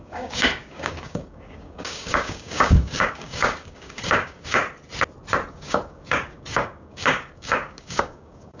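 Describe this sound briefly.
Chef's knife chopping vegetables on a wooden cutting board.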